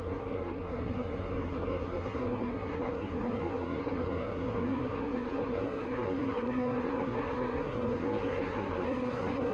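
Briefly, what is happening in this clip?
Class 91 electric locomotive with its InterCity 225 train drawing into the station, a steady hum with a held tone growing gradually louder as it approaches.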